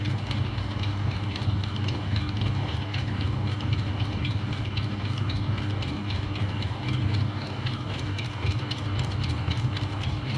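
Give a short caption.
Homemade crank-and-arm mechanism driven by a small 12 V electric motor, running steadily with a fast, even rattle over a steady hum.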